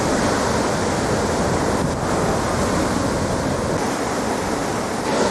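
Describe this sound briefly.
Heavy ocean surf: large waves breaking and whitewater churning in a loud, steady rush.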